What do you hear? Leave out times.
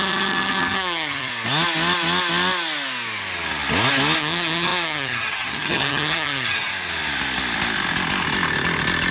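Husqvarna 365 two-stroke chainsaw that has just started on the first pull.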